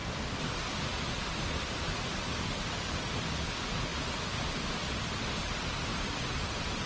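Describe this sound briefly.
Waterfall pouring into a pool, a dense steady rush of falling water.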